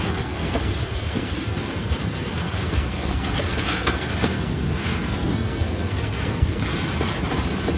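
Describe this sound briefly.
Freight train rolling past with a steady low rumble of wheels on rail and some clacking over rail joints.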